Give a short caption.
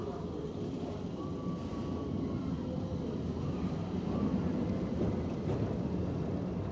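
Tomorrowland Transit Authority PeopleMover car running along its track.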